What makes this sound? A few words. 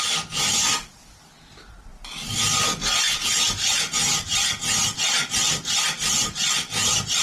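file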